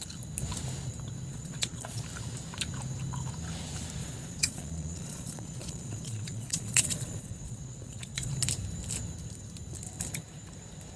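Shells of grilled prawns crackling and snapping as they are peeled apart by hand, with chewing. Scattered sharp clicks, the loudest about seven seconds in.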